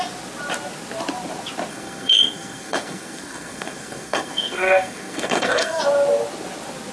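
Mostly quiet, with faint scattered clicks and scratches of fingers picking at the sticky label on a plastic DVD case, and a brief high squeak about two seconds in.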